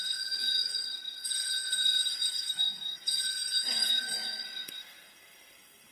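Small altar bell rung three times at the elevation of the chalice after the consecration, each stroke ringing out and fading.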